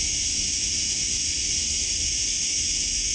Soundscapes > Nature
quick phone recording at the courtyard of a house in main town Rabat/Victoria, Gozo, Malta (2025-07-02_09-45-09)